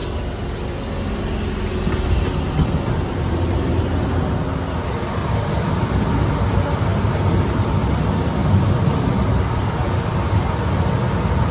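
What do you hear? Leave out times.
Sydney Trains double-deck electric train standing at a platform.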